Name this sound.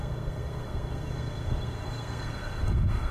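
crossing bell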